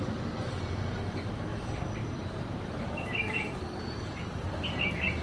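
Red-vented bulbul chirping: two quick bursts of short chirps, the first just past halfway and the second about a second and a half later, over a steady low hum.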